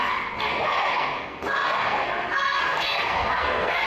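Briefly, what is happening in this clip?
A cheerleading squad shouting a cheer together.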